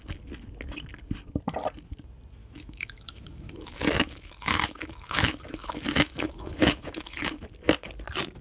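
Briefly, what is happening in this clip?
Close-up chewing with many short, crisp crunches: mouthfuls of scallion kimchi and water-soaked rice being bitten and chewed.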